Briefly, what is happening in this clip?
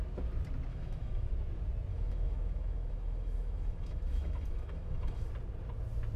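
Volvo FH 460 truck's 13-litre six-cylinder diesel running on the road, a steady low rumble with road noise, rising and falling a little, with a few sharp clicks.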